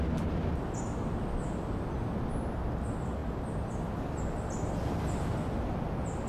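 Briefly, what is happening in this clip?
A series of short, high chirps from a small animal repeat over a steady low background rumble.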